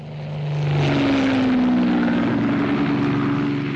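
Propeller aircraft engine drone swelling to loud about a second in, its note dropping slightly partway through, then beginning to fade near the end, like a plane passing overhead.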